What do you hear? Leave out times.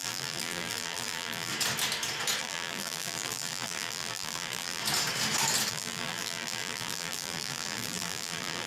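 Large K'nex ball machine running: its motor-driven plastic lifts and gears whir and ratchet, and balls clatter along the plastic tracks in a steady rattle with scattered sharp clicks.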